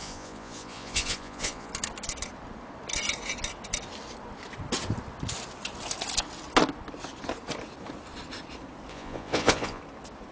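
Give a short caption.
Handling noise from measuring a mantel clock with a steel tape measure: irregular clicks, scrapes and rattles as the metal blade is moved and knocks against the clock case, with a few short clattering spells.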